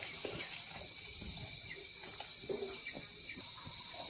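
Steady, high-pitched drone of an insect chorus, unbroken throughout, with faint scattered soft sounds beneath it.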